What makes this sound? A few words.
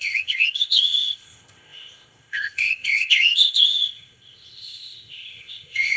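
magpie-robin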